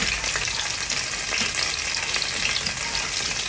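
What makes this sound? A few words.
frying fish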